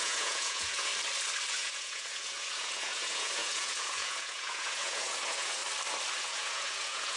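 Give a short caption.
Pieces of lamb on the bone sizzling and frying hard in hot sunflower oil in a stainless-steel pot, a steady dense crackle. A metal skimmer stirs and turns the meat now and then, giving a few light clicks.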